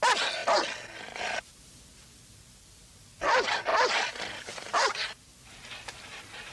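Doberman pinschers barking in two bouts of several barks, the second starting about three seconds after the first ends.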